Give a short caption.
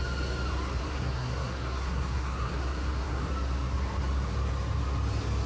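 Steady low mechanical hum with a faint whine that wavers slightly in pitch.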